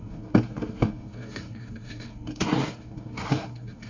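Cardboard boxes being handled and opened: two sharp knocks about half a second apart near the start, then two longer scraping, rustling sounds of cardboard about two and a half and three and a half seconds in.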